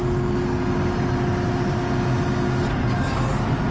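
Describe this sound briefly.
ASV skid steer's diesel engine running steadily, heard from inside the operator's cab, with a steady tone over the engine noise.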